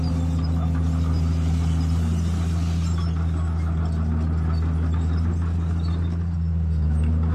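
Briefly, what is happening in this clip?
Heavy diesel engine of earthmoving machinery running steadily under load, its pitch dipping and recovering slightly a few times.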